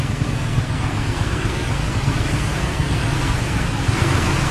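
Steady low rumble of street traffic, vehicle engines running close by.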